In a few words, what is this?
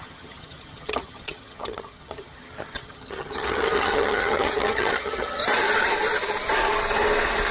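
dental float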